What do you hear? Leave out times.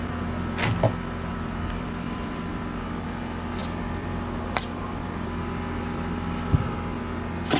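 A machine's steady hum, with a few sharp scrapes and knocks as a shovel digs into wet soil.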